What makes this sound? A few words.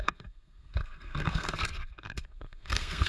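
wind noise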